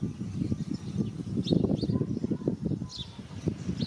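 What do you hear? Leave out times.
Small birds chirping repeatedly, in short high notes.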